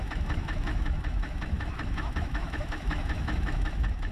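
Single-cylinder diesel engine of a two-wheel walking tractor idling, a steady chug of about seven or eight beats a second.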